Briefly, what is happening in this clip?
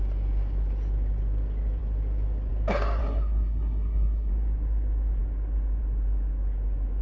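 Road traffic.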